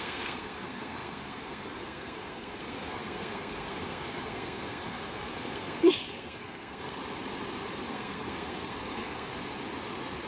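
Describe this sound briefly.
Water pouring steadily down a rock water slide into a pool.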